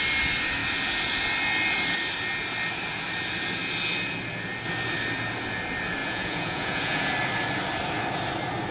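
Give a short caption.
McDonnell Douglas MD-83's rear-mounted Pratt & Whitney JT8D turbofans running as the jet rolls along the runway.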